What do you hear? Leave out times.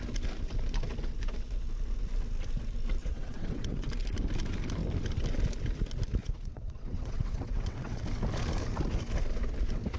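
Mountain bike riding down rough rock and loose stones: tyres crunching, with the chain and frame rattling in a steady run of clicks and knocks, and wind on the microphone.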